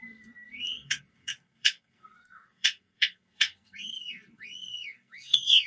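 Pigeon flyers whistling and clicking to work a circling flock. A long falling whistle opens, with sharp clicks coming every half second or so. Two arched whistles follow about three and a half seconds in, then a quick run of short whistles near the end.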